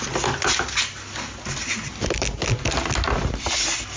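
Plastic clicks and scrapes as the battery pack of a Roborock S7 robot vacuum is handled and lifted out of its plastic bay, with a few sharper knocks about halfway through.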